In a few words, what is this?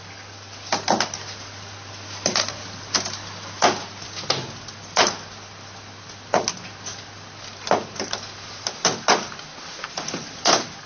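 taps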